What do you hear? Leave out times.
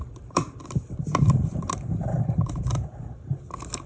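Screwdriver tightening Phillips screws through a ceiling-fan blade: irregular sharp clicks and ticks of the tool working the screws, over a low rumble.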